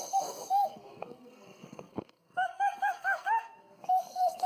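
A child's high voice laughing "ja ja ja" in three quick bouts, each a run of four to six short, even syllables.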